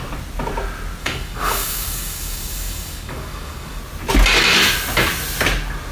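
A man breathing quietly while holding a stretch, with one short loud thud-like burst about four seconds in.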